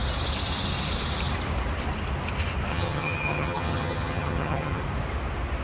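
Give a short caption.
Hens clucking softly.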